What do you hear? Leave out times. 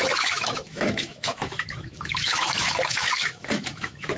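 Water splashing and sloshing in a plastic basin as hands rinse cut pompano pieces, in irregular bursts.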